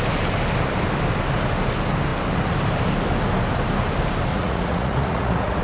Ploumanach beach - Ploumanac'h beach at Night
La plage de Ploumanac'h la nuit, la vagues sont douces ici mais plus loin la mer est agitée.
Ploumanach beach at Night, soft waves and heavy rumble from the sea & wind.
/Oktava mk012 ORTF & SD mixpre & Zoom h4n
Perros-Guirec, France